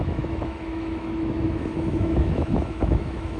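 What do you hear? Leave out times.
Wind buffeting the microphone in gusts over a low, distant jet-engine rumble.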